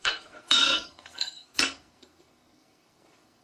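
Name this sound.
forging hammer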